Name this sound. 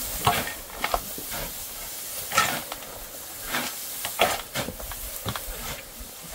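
shovel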